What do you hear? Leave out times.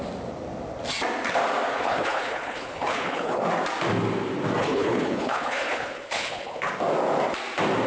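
Skateboard wheels rolling over concrete, broken again and again by sharp clacks and thuds of the deck hitting the ground as tricks are popped and landed.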